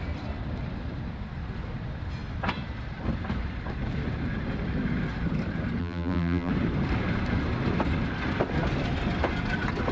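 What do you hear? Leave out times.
Vintage Tait wooden-bodied electric suburban train rolling slowly past at close range, its steel wheels clicking over rail joints over a steady rumble. The sound grows gradually louder as the carriages go by.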